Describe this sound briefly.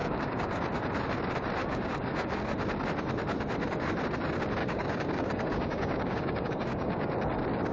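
Ground fountain firework spraying sparks inches from the phone's microphone: a loud, steady hiss packed with rapid crackles.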